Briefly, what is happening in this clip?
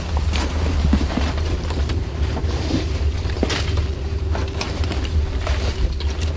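Workers sifting through the burned rubble of a house: scattered crunches, scrapes and clinks of charred debris and metal under tools and hands, over a steady low hum.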